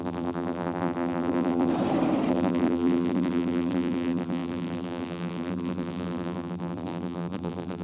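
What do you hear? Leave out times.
A Corgi–Shiba Inu mix dog tearing and chewing grass, heard as scattered crisp clicks and crunches.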